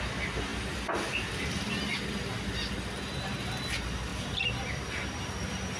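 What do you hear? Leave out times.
Budgerigars chirping: short, scattered high calls.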